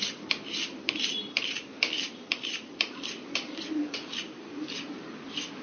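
A kitchen knife cutting a quick run of lines through thin parotta dough, each stroke a short faint scrape and tap of the blade on the stone countertop, a few strokes a second.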